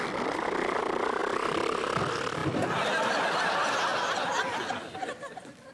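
Studio audience laughing, starting abruptly, holding steady and dying away about four and a half seconds in.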